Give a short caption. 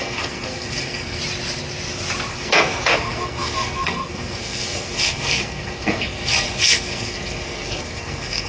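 Kitchen handling sounds at a steel prep table: scattered light clicks and knocks of utensils and containers while a pizza is topped.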